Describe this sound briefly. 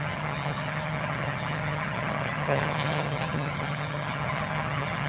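JCB backhoe loader's diesel engine running steadily while it works.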